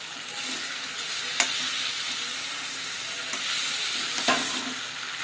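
Pork pieces sizzling as they fry in spice paste in an iron kadai, stirred and scraped with a slotted spatula. The spatula knocks sharply against the pan twice, about one and a half and four and a half seconds in.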